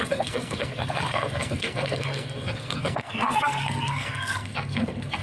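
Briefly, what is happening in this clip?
Chickens clucking and calling as they feed.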